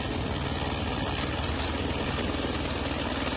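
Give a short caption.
Single-engine light helicopter hovering low with a water bucket slung beneath, its rotor and turbine running loud and steady.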